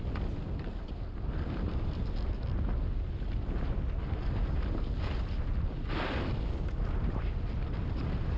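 Wind buffeting an action camera's microphone as a skier descends, a steady low rumble, with skis scraping and hissing over chopped-up snow. One louder hiss comes about six and a half seconds in.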